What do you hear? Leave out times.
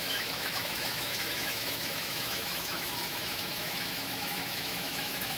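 Steady rush and trickle of water circulating in a saltwater aquarium, under a low steady hum.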